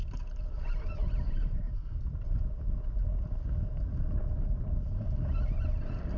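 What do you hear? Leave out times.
Wind buffeting the microphone of a head-mounted camera on an open boat, a heavy, uneven rumble, with a steady thin hum beneath it and a few faint clicks.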